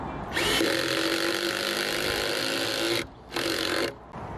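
Cordless drill running into a plywood panel: one long run of about two and a half seconds, then a short second burst after a brief pause.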